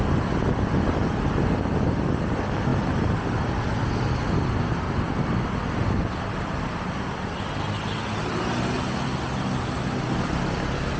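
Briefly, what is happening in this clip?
Riding on a motorcycle taxi.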